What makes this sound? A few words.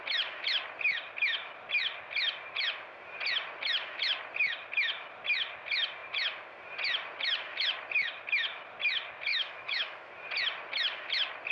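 parakeet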